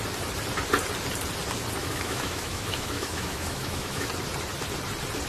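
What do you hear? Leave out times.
Steady rain falling.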